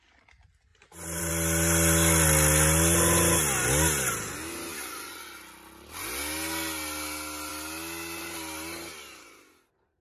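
Stihl pole saw running and cutting a branch. Its pitch sags about four seconds in, picks up again at about six seconds, and it stops shortly before the end.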